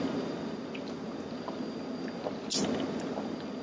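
A person sipping a thick smoothie through a straw: mostly quiet, with one short wet mouth sound about two and a half seconds in.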